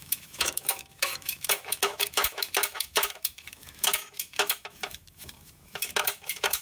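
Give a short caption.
Hand hose cutter being squeezed again and again as it chops through a rubber power steering hose.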